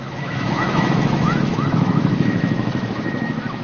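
Firefighting helicopter's rotor beating, with a steady high-pitched whine over it; it grows louder about a second in.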